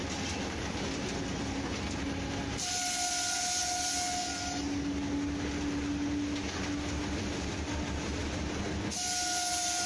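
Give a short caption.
Hitachi diesel-electric locomotive running steadily, heard from inside its cab, with a steady low rumble from engine and wheels on the rails.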